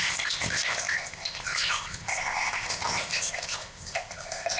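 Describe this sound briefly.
Water from a running bathroom tap trickling and splashing over a small monkey's fur and into the sink as it is washed by hand, faint and uneven.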